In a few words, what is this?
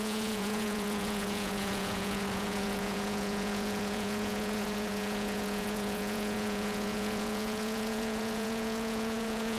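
motorcycle engine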